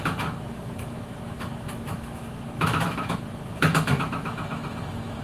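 Cat playing with a stick toy on a plastic chair: short bursts of rapid clicking and rattling, loudest in two clusters about two and a half and three and a half seconds in.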